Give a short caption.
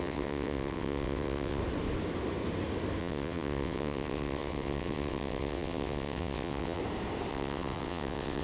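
Steady rush of river water pouring over a low-head dam, an even unbroken noise.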